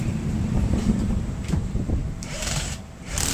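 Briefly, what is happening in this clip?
Cordless impact wrench run in three short bursts, the last and longest with an even rattle, hammering on the bolt at the bottom of a Yamaha Aerox front fork leg. Before it, a low rumble.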